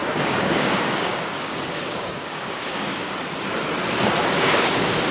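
Surf washing on a shore, an even rush with some wind that swells and eases, louder again about four seconds in.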